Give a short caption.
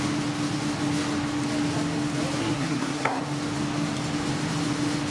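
Foundry machinery running: a steady roar with a constant low hum.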